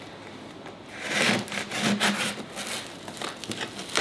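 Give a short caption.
Scissors cutting through packing tape on a cardboard box, an irregular run of scrapes, rips and crinkles.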